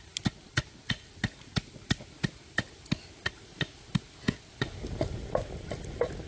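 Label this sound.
knife chopping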